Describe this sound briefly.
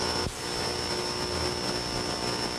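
Steady electrical hum and tape hiss from an old VHS recording.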